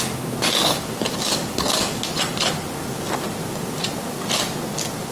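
A wooden knife scraping jam across crisp toasted thick-sliced bread, in a series of short rasping strokes. It cuts off suddenly near the end.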